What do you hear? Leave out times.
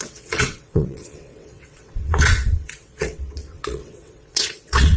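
Slime being squeezed and kneaded by hand: an irregular run of sticky clicks and pops.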